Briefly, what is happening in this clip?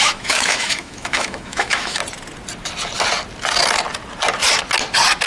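Scissors cutting through cardstock: a run of short, crisp snips in irregular clusters.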